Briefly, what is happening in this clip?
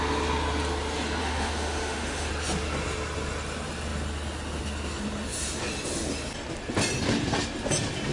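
Passenger train departing and picking up speed: a steady low rumble of the coach running.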